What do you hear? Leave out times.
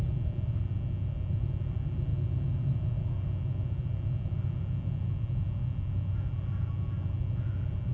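Steady low rumble with no break.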